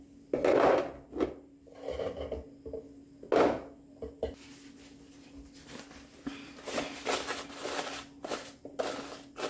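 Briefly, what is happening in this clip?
Kitchen handling sounds: a knife clicking on a bamboo cutting board as cauliflower florets are cut.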